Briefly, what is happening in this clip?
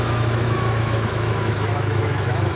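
Yamaha Rhino 450 UTV's single-cylinder engine running under way, heard from the seat.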